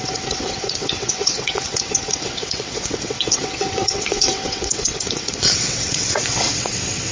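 Oil poured in a thin stream into a cast-iron frying pan already holding oil, a faint steady trickling tone that stops about five seconds in, over small scattered crackles from the wood fire beneath. A single sharp click comes about a second before the end.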